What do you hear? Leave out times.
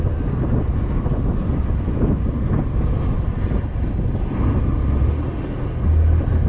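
Motor scooter being ridden through city traffic: the engine runs under steady wind noise on the head-mounted camera's microphone.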